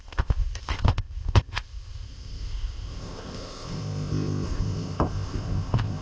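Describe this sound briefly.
Jet ski engine running at speed while the hull slaps and splashes over the waves.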